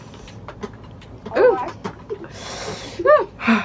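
A person gasping and hissing air in and out through the mouth, with short high cries, from the burn of very spicy noodles. A long hissing breath comes a little after halfway, followed by a quick rising-and-falling yelp and another breathy puff.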